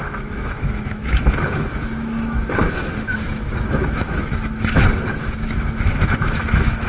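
Rigid inflatable boat running fast over chop: wind buffets the microphone over a steady drone from its twin 350 hp Yamaha four-stroke V8 outboards, with a few hard thumps as the hull slams into waves.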